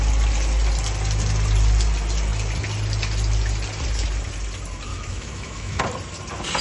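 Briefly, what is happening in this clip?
Fire truck passing in the rain.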